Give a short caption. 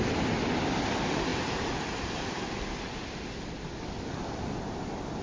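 Sea surf on a sandy beach.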